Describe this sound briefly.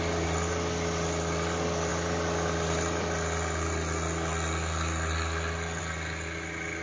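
John Deere 1025R compact tractor's three-cylinder diesel engine running steadily while the tractor plows snow with its front loader.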